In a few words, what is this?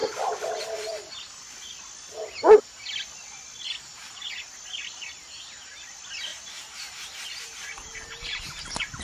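dog and birds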